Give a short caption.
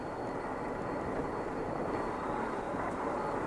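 Steady engine and road noise heard inside the cab of a Freightliner Cascadia semi truck as it drives along.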